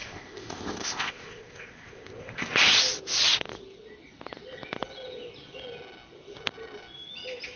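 Birds chirping, with a pigeon cooing low and wavering in the second half. About three seconds in come two loud rushing hisses, the loudest sound.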